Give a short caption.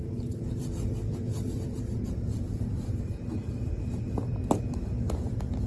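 A dog chewing and tearing at a stuffed fabric soccer-ball toy: soft rustling broken by scattered sharp little clicks.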